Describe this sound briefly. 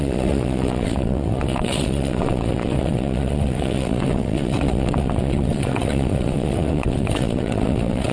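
Downhill mountain bike descending a dirt and rock trail at speed, heard from an onboard camera: steady wind rush on the microphone and tyre noise, broken by frequent sharp clicks and rattles as the bike goes over bumps.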